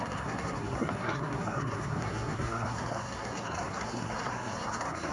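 Harbour water lapping against a dock piling and a moored boat's hull, a steady wash of water noise. A faint low hum joins in about half a second in and fades a few seconds later.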